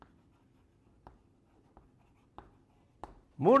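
Chalk on a blackboard while writing: a handful of short, faint taps and scratches, irregularly spaced.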